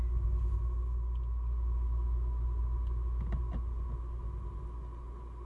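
Hands handling a DX Desire Driver toy belt over a low steady rumble and a faint steady tone, with a sharp plastic click about three and a half seconds in as a buckle is snapped onto the side of the driver.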